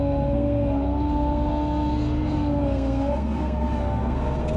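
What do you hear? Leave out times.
Skid loader engine running steadily under load, heard from the cab, with whining tones that rise and fall as the loader works a bucket of shale.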